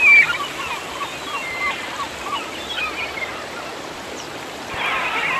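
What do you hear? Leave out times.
Birds calling again and again over the steady rush of a shallow river.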